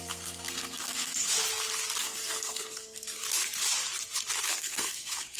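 A white plastic Amazon mailer being torn open and crinkled by hand: a run of rustling, crackling and tearing, with louder crackles about halfway through and near the end.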